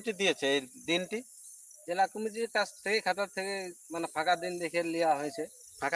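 Men talking, over a steady high-pitched drone of insects such as crickets.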